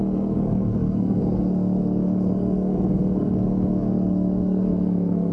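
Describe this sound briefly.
2006 Honda VFR800 Interceptor's V4 engine running through a Two Brothers Racing exhaust, mostly at a steady pace.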